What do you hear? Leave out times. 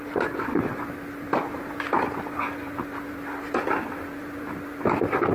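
Tennis ball struck by rackets and bouncing on an indoor court during a rally.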